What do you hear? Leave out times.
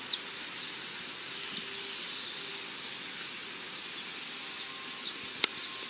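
Small birds chirping.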